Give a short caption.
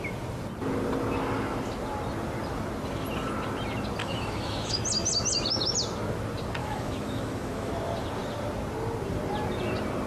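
Small songbirds singing and chirping over steady outdoor background noise.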